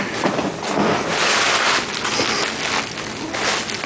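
Soft rustling and handling noise, with a louder rustle about one and a half seconds in.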